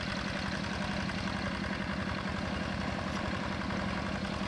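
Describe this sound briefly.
Yanmar single-cylinder diesel engine of a two-wheel hand tractor, running steadily under load with a fast, even chugging beat while its cage wheels plow a flooded rice paddy.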